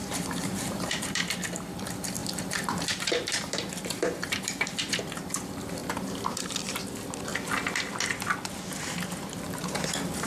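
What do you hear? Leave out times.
A Doberman eating dry kibble from a plastic slow-feeder maze bowl: irregular clicks and rattles of pellets, teeth and muzzle against the plastic ridges.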